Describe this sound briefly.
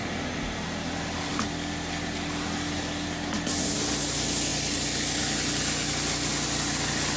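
Janilink carpet steam cleaner running steadily with its motor hum under the floor wand's suction, as the wand is drawn over carpet.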